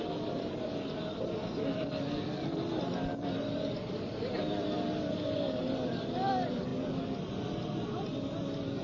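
Several voices at once, held and drawn out, wavering in pitch, over a steady background noise.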